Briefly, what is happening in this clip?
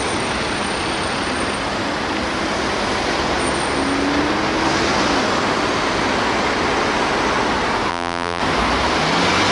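Steady road traffic noise from dense, slow-moving cars in a multi-lane city street, with a few vehicles briefly revving up.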